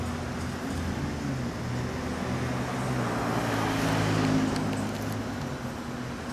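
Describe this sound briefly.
Road traffic.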